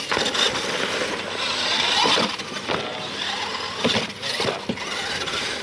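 Radio-controlled scale monster trucks racing on a dirt track, their motors and drivetrains whining and rising and falling in pitch, with about five sharp knocks and clatters as the trucks hit ramps and land, the loudest about two seconds in.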